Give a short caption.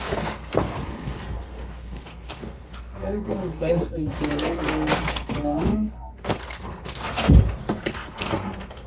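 Empty plastic lip-gloss tubes and a clear plastic storage box being handled and a plastic drawer unit rummaged through: a string of short clicks, clatters and knocks. A voice is heard at times.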